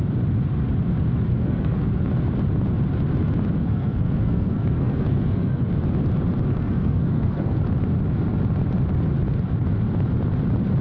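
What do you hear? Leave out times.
Steady, loud low rumble of wind and road noise from a car moving alongside the train.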